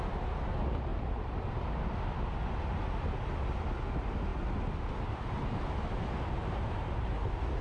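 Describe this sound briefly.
Wind rushing over the microphone while riding an electric motorcycle at highway speed, with tyre and road noise and no engine sound.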